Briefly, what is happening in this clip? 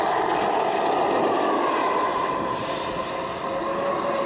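JetCat model turbine engine of a Feibao F-5E Tiger II RC jet running at low power while the model taxis.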